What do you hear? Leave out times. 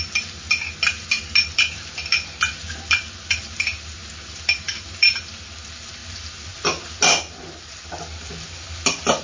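Metal spoon tapping and scraping against a small glass bowl, knocking chopped onion and garlic out into a frying pan.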